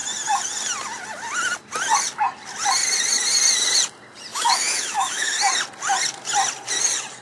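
Axial SCX10 Honcho RC crawler's electric motor and gears whining high-pitched, revving up and down in repeated throttle bursts with short pauses, as it churns through thick mud.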